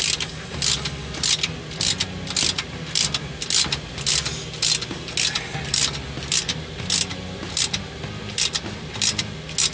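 Hand ratchet wrench clicking in short bursts about twice a second as it is worked back and forth, snugging up the nuts on an exhaust clamp at the turbo-to-exhaust-brake pipe. A low steady hum runs underneath.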